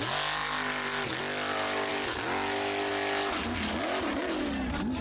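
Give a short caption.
Loud racing engine revving hard several times, its pitch climbing and falling back.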